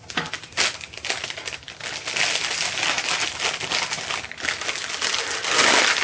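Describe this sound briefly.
Clear plastic wrapping crinkling and rustling as it is handled and squeezed.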